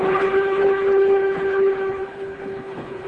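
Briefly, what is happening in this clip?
Steam locomotive whistle blowing one long, steady single-pitched blast.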